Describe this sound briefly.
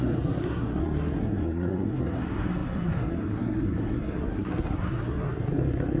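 Motocross bike engine revving hard and backing off as the rider works the throttle and gears, its pitch climbing and dropping again and again, heard from the rider's helmet camera.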